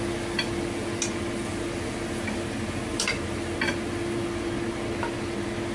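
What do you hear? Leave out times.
Spatula knocking and scraping against a nonstick wok in a scattering of sharp clicks as a pork and garlic-chive stir-fry is scooped out, over faint sizzling and a steady low hum.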